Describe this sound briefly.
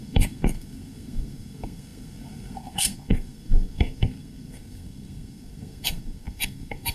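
A stylus tip tapping and stroking on the glass screen of a 12.9-inch iPad Pro while drawing.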